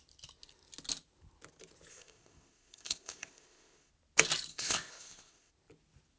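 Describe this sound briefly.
Toy-car run on a Hot Wheels plastic track set: scattered clicks and knocks as a hand works the spring-loaded Track Builder launcher.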